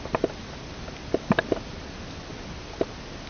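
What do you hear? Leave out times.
Underwater ambience picked up by a submerged camera.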